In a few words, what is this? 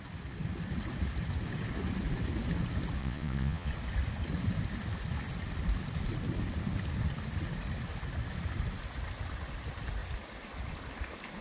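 stream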